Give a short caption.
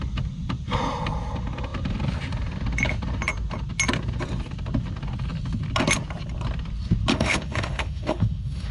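Irregular metallic clicks and clinks of a ratchet and a loosened door-hinge bolt being worked by hand.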